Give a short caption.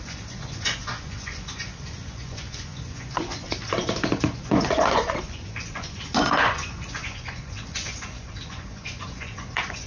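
Metal chopsticks and plastic containers clicking and clinking against a ceramic bowl as food is moved, with a couple of brief ringing clinks.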